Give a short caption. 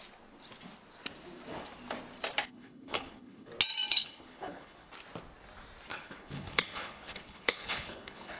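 Farrier's steel tools clinking and knocking against a horseshoe and hoof, a string of sharp separate metallic clicks and clanks, with a couple of brief scraping hisses.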